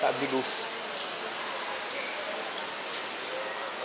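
Steady background hiss, with a brief snatch of a voice in the first second.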